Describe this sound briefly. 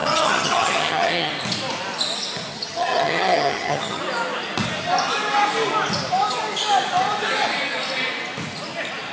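Echoing gym sounds of a volleyball game: the ball being struck and bouncing on the court in short knocks, with players and spectators shouting and talking.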